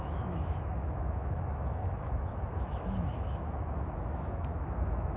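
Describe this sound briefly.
Outdoor ambience: birds chirping now and then in short falling calls over a steady high-pitched hum and a low rumble.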